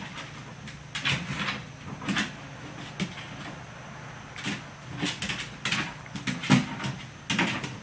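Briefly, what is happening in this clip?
Puppy batting and chasing an ice cube across a hardwood floor: irregular clicks and knocks of the ice skittering and claws scrabbling on the wood, over a low steady hum.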